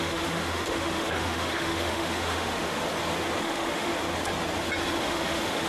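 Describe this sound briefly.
Cleaver chopping roast chicken on a wooden chopping block.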